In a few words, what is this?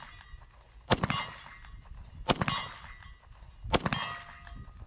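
pistol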